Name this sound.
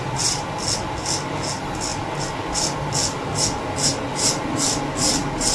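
straight razor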